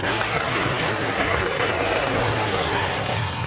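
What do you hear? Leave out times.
Fighter jet engine at full power with afterburner: a loud, steady rushing noise over a deep rumble.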